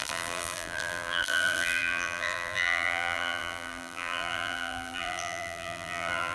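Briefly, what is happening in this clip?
A pack of beagles baying in chase, many long overlapping howling notes at once: the hounds are running a rabbit's scent trail.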